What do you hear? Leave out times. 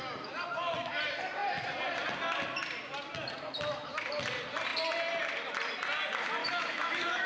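A basketball being dribbled on a hardwood gym floor during live play, with voices of players, coaches and spectators throughout.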